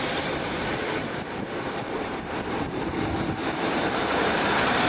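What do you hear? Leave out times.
Trains running at a station, in several short clips.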